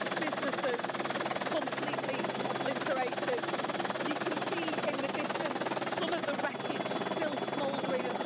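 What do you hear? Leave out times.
Helicopter running steadily, heard from inside the cabin, with a muffled voice speaking over the engine and rotor noise.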